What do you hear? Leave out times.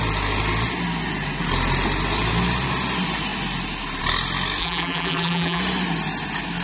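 Kubota tractor's diesel engine working hard through deep mud, its pitch rising and falling again and again with the load, over a continuous wash of churning mud and water.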